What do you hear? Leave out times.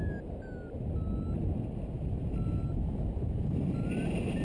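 Paragliding variometer beeping in short tones over loud wind rush on the microphone. The beeps fall in pitch and thin out.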